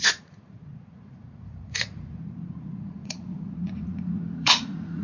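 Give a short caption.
Aluminium soda can being opened by its pull tab.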